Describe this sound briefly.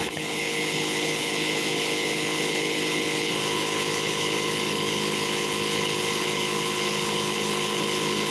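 A few light knocks and clicks of tubing and a plastic jug being handled.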